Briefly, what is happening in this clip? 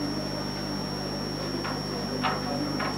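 Room tone.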